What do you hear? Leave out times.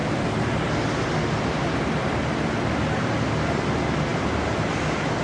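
Steady, even engine noise of diesel rail vehicles idling at a platform, with a low hum underneath.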